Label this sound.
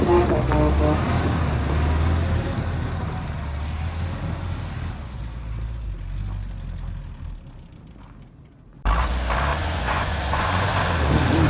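truck engine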